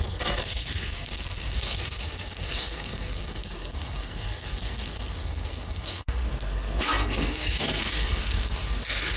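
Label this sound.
sizzling steak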